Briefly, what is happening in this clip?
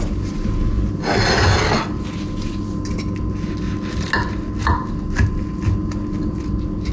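Knife and fork cutting a crisp pan-fried tortilla wrap on a ceramic plate.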